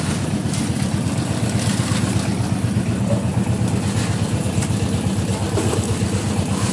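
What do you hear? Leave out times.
Engine of concrete-pouring construction equipment running steadily.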